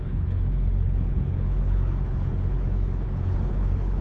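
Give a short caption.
Wind buffeting the microphone over a steady rumble of road traffic and truck engines.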